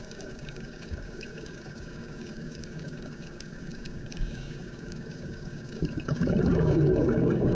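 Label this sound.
bubbles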